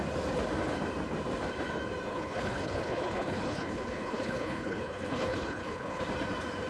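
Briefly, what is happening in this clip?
Leslie RS3L three-chime air horn on a Norfolk Southern locomotive.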